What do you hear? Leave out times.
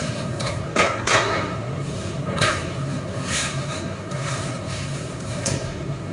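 Perforated metal pizza peel knocking and scraping against a marble counter and the oven floor as pizzas are slid on and off it: scattered clacks and a few longer scrapes.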